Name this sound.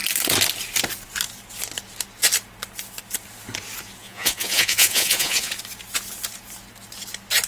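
card wrapper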